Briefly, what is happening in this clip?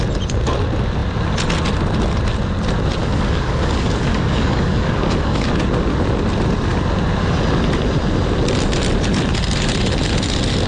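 Wind rumbling steadily on the microphone of a camera on a bicycle riding a dirt road, with irregular clicks and rattles from the tyres and bike over the rough surface.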